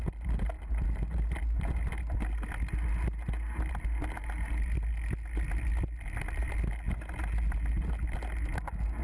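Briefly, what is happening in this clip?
Heavy wind buffeting on a mountain-bike-mounted microphone, with a continual clatter and rattle of the mountain bike and its mount jolting over a rough dirt trail.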